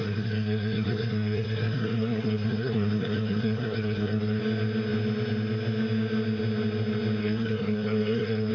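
A quadcopter's electric motors and propellers whining at a steady pitch, heard from its own onboard camera.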